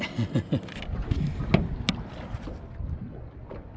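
Water sloshing and gurgling in a boat's live bait tank as a squid settles into it, with two sharp knocks a little under two seconds in.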